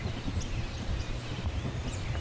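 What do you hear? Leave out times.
Outdoor ambience: birds chirping intermittently over a steady low hum.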